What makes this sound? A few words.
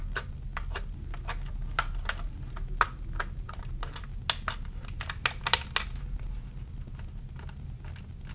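plastic bag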